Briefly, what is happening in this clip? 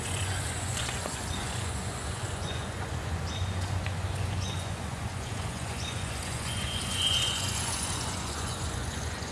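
Wind and road rumble on a camera riding with a pack of racing bicycles, a steady low rush.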